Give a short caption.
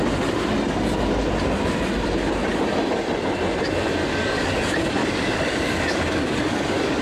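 Freight train of tank cars and boxcars rolling past close by, a steady loud rumble with wheels clattering over the rail joints.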